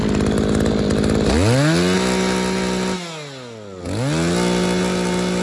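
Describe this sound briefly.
Mitsubishi TL23 23cc two-stroke brush cutter engine on a test run.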